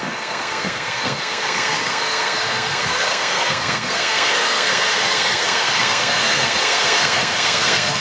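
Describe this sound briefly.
InterCity train passing on a far track.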